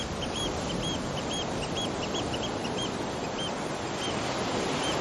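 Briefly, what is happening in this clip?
A steady rush of falling water, from rain and a waterfall.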